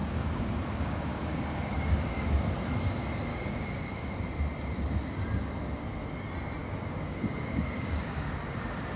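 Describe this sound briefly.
CAF Urbos light rail tram running past on street track.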